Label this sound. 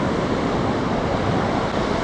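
ocean waves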